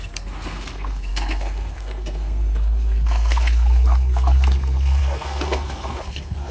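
White humped cattle wading and drinking in a shallow muddy pond: irregular splashing, sloshing and slurping of water. A low rumble swells in the middle and fades near the end.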